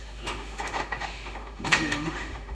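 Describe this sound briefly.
A few soft knocks and rustles in a small room.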